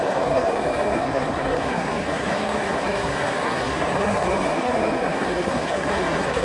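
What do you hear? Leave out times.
A 1:14 scale RC wheel loader running steadily as it drives and pushes dirt, over an even background of hall noise.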